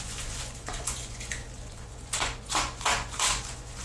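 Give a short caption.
Bubble wrap and plastic crinkling and crackling in short, irregular bursts while a razor knife slices through packing tape.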